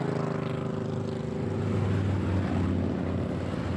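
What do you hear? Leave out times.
Large cruiser motorcycles riding past one after another, their engines running loud and continuous.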